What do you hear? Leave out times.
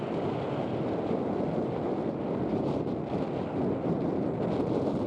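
Strong wind buffeting the microphone: a steady, loud rushing noise with no distinct events.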